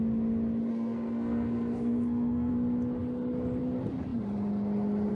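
Car engine and road drone heard while driving at steady revs, a steady droning tone that creeps up slightly and then drops in pitch about three-quarters of the way through as the revs fall.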